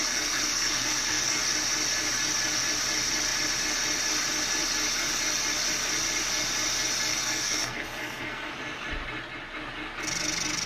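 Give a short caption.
A few clicks.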